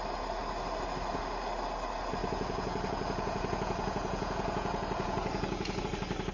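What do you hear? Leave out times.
Homemade tin-can hot air engine running, its piston rod vibrating rapidly in a fast, even buzzing rattle.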